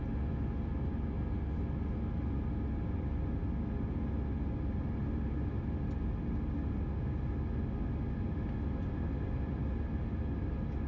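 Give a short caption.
Steady cabin noise inside an Airbus A320 in flight: a deep rumble of engines and airflow with a constant hum of several held tones.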